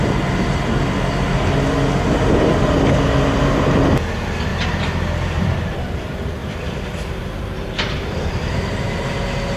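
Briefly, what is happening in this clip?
Side-loading garbage truck's diesel engine running with steady mechanical whine, as its hydraulic arm grips and lifts a wheelie bin; a few sharp knocks.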